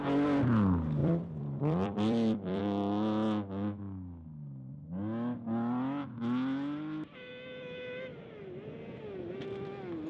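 A BMW E36 rally car's engine revving hard on a gravel stage, its pitch climbing and dropping repeatedly through gear changes and lifts, with a few short harsh bursts of noise over it. About six and a half seconds in, the sound cuts to a different engine, an off-road buggy, at a higher, steadier pitch that later wavers and falls.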